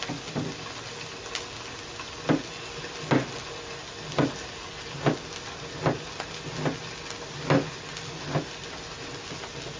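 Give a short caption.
A pangasius fillet sizzling steadily in a hot nonstick frying pan.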